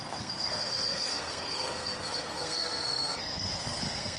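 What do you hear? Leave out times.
Radio-controlled scale model jet of an F-4 Phantom flying past, its engine giving a high, steady whine.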